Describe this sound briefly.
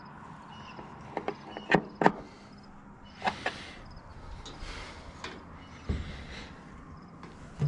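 Sharp metal clanks and taps from a wrench and the sheet-metal head cover of a grain elevator being worked on.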